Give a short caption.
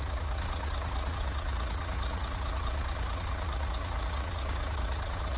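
Mercedes-Benz Actros 1843's V6 diesel engine idling steadily, freshly started for the first time after standing a long time.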